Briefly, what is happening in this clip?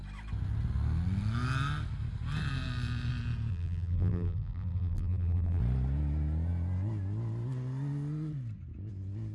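Off-road buggy engines revving.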